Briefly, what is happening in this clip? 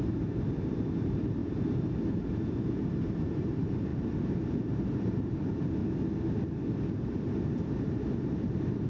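Boeing 757-200 jet airliner in its initial climb, heard from inside the cabin: a steady low rumble of the Pratt & Whitney turbofans at climb thrust mixed with airflow rushing past the fuselage, with a faint steady whine above it.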